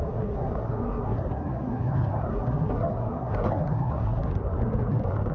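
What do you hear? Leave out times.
Steady low rumble of the erupting Cumbre Vieja volcano on La Palma, continuous and without breaks.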